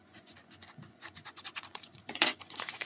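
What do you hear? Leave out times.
Plastic packaging crinkling and rustling in the hands: a postal mailer bag being opened and a clear plastic bag of ballpoint pens handled.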